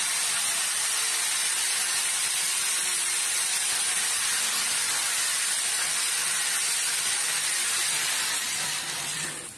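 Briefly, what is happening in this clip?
Electric drill boring into a plastered masonry wall, running steadily with a high whine.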